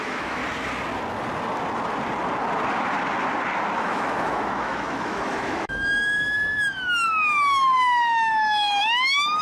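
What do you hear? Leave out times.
Emergency ambulance siren mixed into steady road traffic noise, the siren's wavering pitch only faintly standing out.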